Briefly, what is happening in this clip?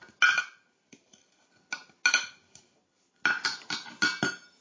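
Metal measuring cup clinking and knocking against a stainless steel pot as flour is scooped and tipped in: about a dozen sharp clinks in clusters, with short gaps between them.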